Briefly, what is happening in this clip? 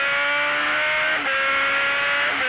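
Motor vehicle engine accelerating hard, its pitch climbing steadily.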